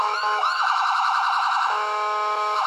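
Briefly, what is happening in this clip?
Emergency vehicle siren, several overlapping wails rising in pitch and holding.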